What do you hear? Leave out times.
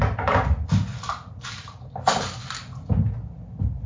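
A metal drawer slide being handled and fitted against a wooden cart frame.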